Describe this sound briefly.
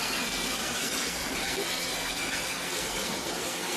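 Two robot vacuums, an iRobot Roomba i7+ and a Shark, running over a dusty carpeted floor: a steady whooshing hiss of suction fans and brushes with a few faint clicks.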